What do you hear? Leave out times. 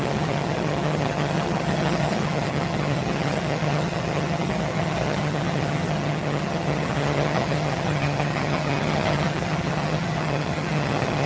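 Autorack freight cars of a CSX train rolling past at steady speed: a continuous rumble of steel wheels on rail with some clickety-clack.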